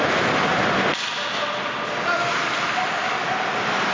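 Ice hockey rink noise during play: a steady hiss of skates and arena sound. A single sharp crack about half a second in, after which the sound drops a little, and a smaller click near the end.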